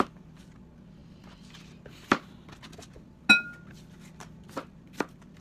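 Large kitchen knife chopping apple into cubes on a plastic cutting board: irregular sharp knocks of the blade striking the board, roughly one a second. One louder knock about halfway through rings briefly.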